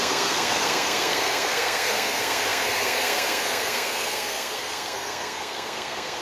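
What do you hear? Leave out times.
InterCity passenger coaches hauled by an EP07 electric locomotive running through the station at speed.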